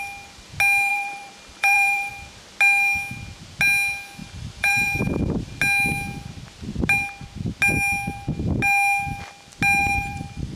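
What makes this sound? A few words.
crossing bell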